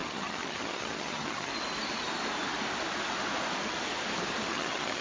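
A creek running steadily: an even rush of flowing water with no break.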